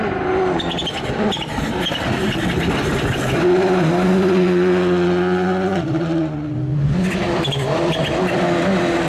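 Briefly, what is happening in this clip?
Rally2 cars' turbocharged 1.6-litre four-cylinder engines at full throttle on a gravel stage, one car after another, revs climbing and dropping sharply with each quick gear change, with gravel hissing and crunching under the tyres.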